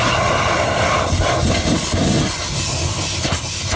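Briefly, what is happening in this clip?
Compressed-air blow gun hissing in blasts of varying strength.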